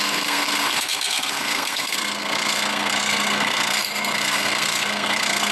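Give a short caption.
Drill press running a bimetal hole saw through square steel tubing: a dense grinding, scraping noise full of rapid ticks from the teeth biting the metal, over a steady motor hum.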